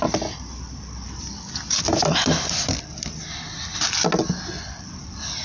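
Handling sounds on a wooden tabletop: a few sharp knocks and clicks at the start, a quick cluster of them about two seconds in, and another knock a little after four seconds, as tomatoes and a kitchen knife are moved about.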